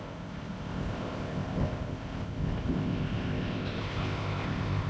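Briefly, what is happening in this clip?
Outboard motor of a small fibreglass fishing boat running steadily as the boat comes in through the surf and is driven straight up onto the beach under power.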